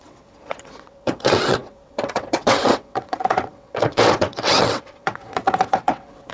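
Cordless drill-driver run in several short bursts, backing the screws out of a tumble dryer's sheet-metal front panel, with metallic rattling between the bursts.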